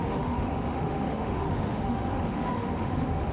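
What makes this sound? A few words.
tram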